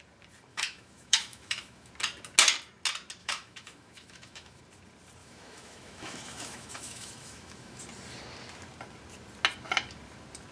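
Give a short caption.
Timing chain and plastic chain guides being handled and fitted onto a BMW M54 engine block: scattered sharp metallic clicks and clinks at irregular intervals, with light rustling between them.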